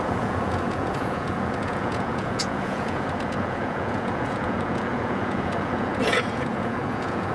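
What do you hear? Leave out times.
Car driving along a paved road, heard from inside the cabin: steady engine hum and tyre and road noise.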